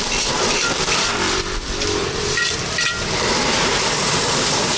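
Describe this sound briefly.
Fried rice being stir-fried in a large steel wok: a metal spatula scraping and tossing the rice against the pan in repeated strokes, with sizzling, over a steady low rumble.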